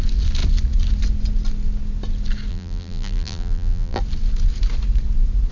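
Wood campfire crackling with scattered sharp pops, and food sizzling on a grill grate set over the flames. A heavy low rumble and a steady low hum run underneath.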